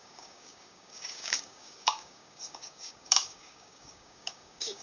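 Clear plastic tub of clay being handled and tipped on a hard surface: several sharp, irregular clicks and knocks, the loudest about two seconds and three and a half seconds in.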